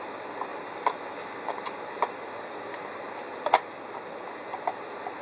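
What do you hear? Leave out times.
Plastic case of an RCA DCM425 cable modem being handled and pressed back together: scattered light clicks and taps.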